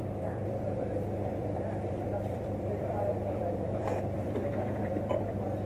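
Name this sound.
voices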